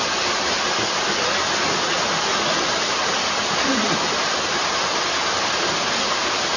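Steady rush of a small waterfall pouring into a rock pool, an even hiss of falling water, with a brief faint voice about four seconds in.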